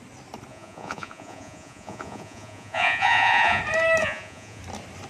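A rooster crows once, about two and a half seconds in: one call of about a second and a half ending in falling notes. A few faint clicks come before it.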